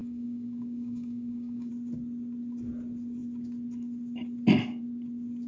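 A steady low hum throughout, with faint small clicks as a hex key works a screw out of the Ender 3 Pro's mainboard cover. About three-quarters of the way through, one brief, much louder sound, like a cough or throat-clear.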